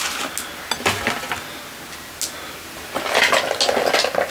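Small makeup containers and tools clicking and clinking as they are handled: a few separate sharp clicks, then a busier run of clicks and rattling about three seconds in.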